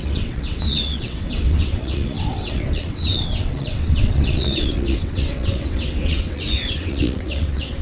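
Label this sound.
bird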